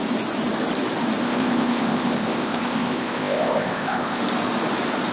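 Steady rain falling, a continuous even patter on wet paving and ground, with faint voices in the background.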